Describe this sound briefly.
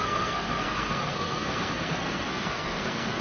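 Steady rushing of a waterfall in a cave, over soft held notes of the film score.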